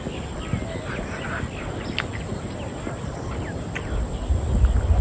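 Rural outdoor ambience with a steady background hiss and scattered faint bird chirps. A low rumble comes in over the last second and a half.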